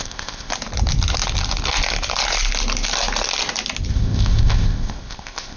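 Foil wrapper of a Panini Prizm basketball card pack crinkling as it is torn open by hand and the cards are pulled out; the crinkling dies away about two-thirds of the way through.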